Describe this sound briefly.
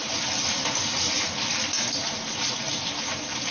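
Sliced onions frying in hot oil in a kadhai.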